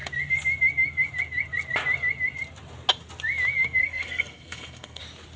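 A high, wavering whistle held for about two seconds, then a shorter one a moment later, with a few sharp clicks.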